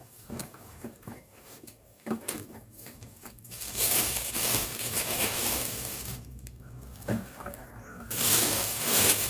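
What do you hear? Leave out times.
Dry onion and garlic skins rustling and crackling in stretches as they are handled and pressed into potting soil.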